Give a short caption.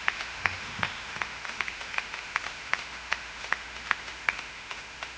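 Concert audience applauding.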